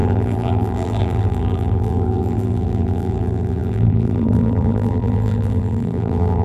vir2Ual3 - Vir2Ual testosterone filled bodies playing with bass
OH, USA